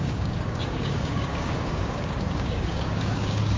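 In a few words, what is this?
engine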